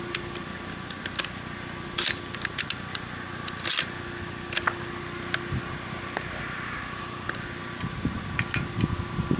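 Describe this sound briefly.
Scattered sharp clicks and knocks from handling gear close to the microphone.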